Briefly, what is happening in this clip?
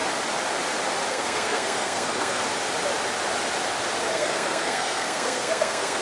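Heavy tropical downpour: steady rain with water gushing off the roof in a thick stream from a spout.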